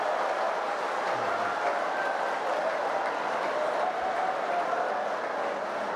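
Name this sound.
audience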